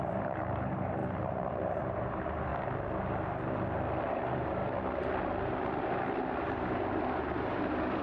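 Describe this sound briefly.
A large formation of helicopters flying overhead: a loud, steady drone of rotors and turbine engines.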